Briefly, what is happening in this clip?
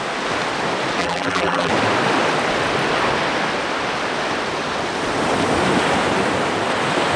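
Small waves breaking and washing onto a sandy beach.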